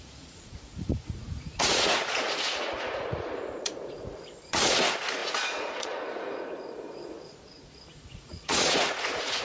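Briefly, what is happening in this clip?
Six single shots from an unsuppressed PSA JAKL 300 Blackout pistol fitted with a birdcage flash hider.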